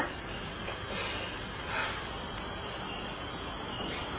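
Insects chirping in a steady, high-pitched drone, with a low hum coming in near the end.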